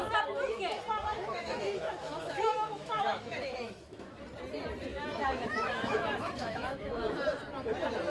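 A group of women chattering, several voices overlapping at once.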